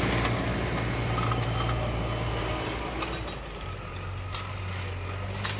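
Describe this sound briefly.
Tractor diesel engine pulling an 11-tine heavy-duty duck-foot cultivator through the soil.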